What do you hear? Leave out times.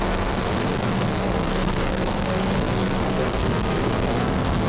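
Microlight trike's engine and propeller running steadily in cruise, with heavy wind rushing over the open cockpit. A constant low hum with a few higher steady tones sits under the wind noise.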